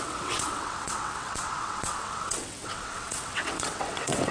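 Gas hob's electric spark igniter clicking steadily, about two clicks a second, as the burner is lit.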